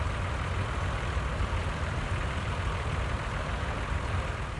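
Vintage tractor engine idling steadily, a loud, low, even rumble.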